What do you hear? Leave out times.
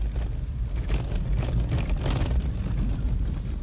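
A 4x4 truck driving along a rough dirt track, heard from inside the cab: a steady low rumble of engine and tyres.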